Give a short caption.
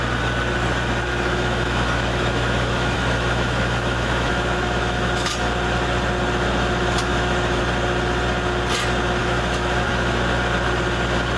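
Kubota MX tractor's diesel engine running steadily at a constant speed.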